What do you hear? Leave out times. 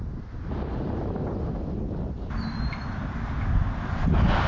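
Outdoor background noise.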